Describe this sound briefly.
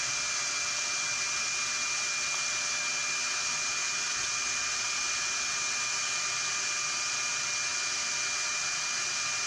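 InfinitiPRO hair dryer running on its low setting.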